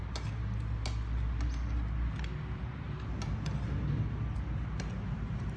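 Metal cutlery clinking and scraping on dinner plates as people eat: a dozen or so irregular sharp clicks, over a steady low rumble.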